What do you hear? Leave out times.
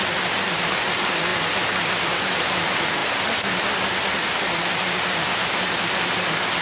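Steady, unchanging rain-like hiss, used as the masking track of a subliminal, with the affirmations hidden beneath it.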